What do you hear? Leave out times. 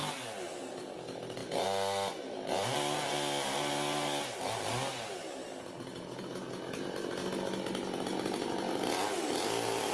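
A two-stroke chainsaw revving up and down.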